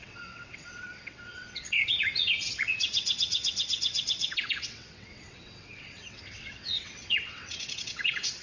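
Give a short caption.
Wild birds calling.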